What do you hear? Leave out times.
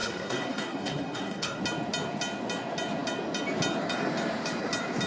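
Freight train of tank cars rolling past slowly.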